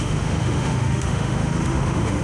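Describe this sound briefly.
Steady low rumble of road traffic, with three or four short sharp clicks.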